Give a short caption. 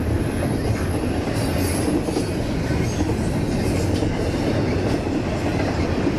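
Double-stack intermodal freight train of well cars rolling past: a steady rumble with the clickety-clack of wheels over the rails.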